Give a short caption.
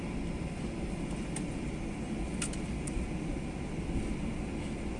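Steady low rumble inside the cabin of a Boeing 737-800 taxiing, its CFM56 jet engines at low power.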